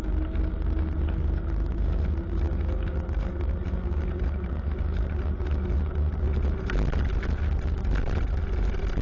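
Steady low rumble of wind and road noise on the microphone of a camera mounted on a moving bicycle, with a faint steady hum. From about six and a half seconds in come several sharp rattling knocks as the bike goes over bumps.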